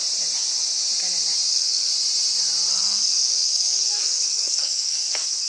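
A loud, steady chorus of cicadas: one continuous high-pitched shrill drone that never breaks, with faint voices underneath.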